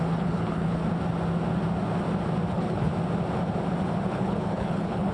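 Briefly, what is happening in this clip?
John Deere T660 combine harvester at work in standing grain, its engine and threshing machinery running with a steady, unbroken hum.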